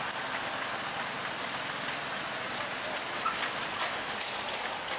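Diesel engine of a heavy six-wheel box truck running as the truck slowly rounds a tight hairpin bend, heard as a steady, noisy rush of engine and road sound.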